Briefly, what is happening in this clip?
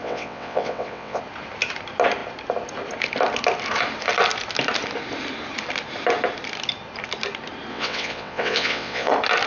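Irregular small clicks, taps and rustles of hands handling a plastic thermostat fascia and connecting wires to a fridge thermostat, with a few sharper knocks now and then.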